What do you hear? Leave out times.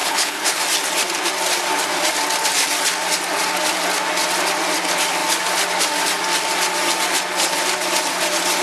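Twin-shaft shredder running and chewing up whole car tyres: a steady machine tone under continuous irregular crunching and crackling as the cutter teeth tear the rubber.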